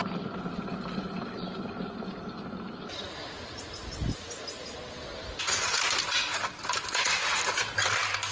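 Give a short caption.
Soft handling clicks.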